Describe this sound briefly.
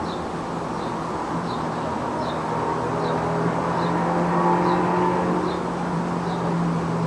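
City ambience: a steady hum of distant traffic.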